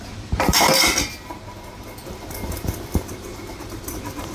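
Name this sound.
metal bowl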